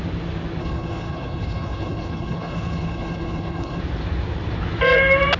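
Diesel locomotive engine running with a steady low rumble. About four and a half seconds in, a short, loud high-pitched tone lasts about half a second.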